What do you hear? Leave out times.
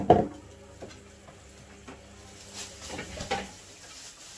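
Kitchen clatter.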